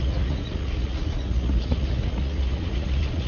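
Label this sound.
rooster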